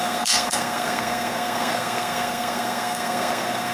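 Hammer of a stainless Marlin 336SS lever-action rifle being thumbed back to full cock: a sharp metallic click about half a second in, followed quickly by a fainter click.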